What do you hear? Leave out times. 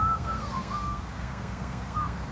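Low, steady rumble of wind on the microphone.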